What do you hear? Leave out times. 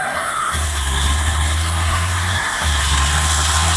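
Tractor engine running steadily, heard from inside the cab.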